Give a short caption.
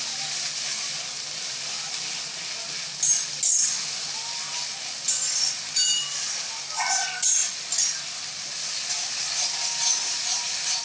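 Chopped tomatoes with onion and ginger-garlic paste frying in oil in a steel wok with a steady sizzle. A steel spatula clinks and scrapes against the wok now and then.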